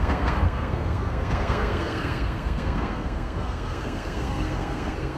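City street traffic noise with wind rumbling on the microphone, easing off slowly.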